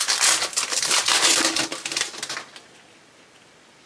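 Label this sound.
card pack wrapper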